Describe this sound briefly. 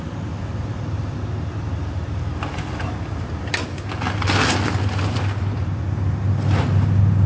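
A steady low mechanical rumble, like a motor running in the background.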